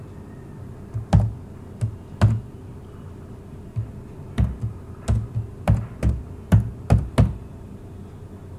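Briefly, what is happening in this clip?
Keys typed on a computer keyboard in irregular bursts.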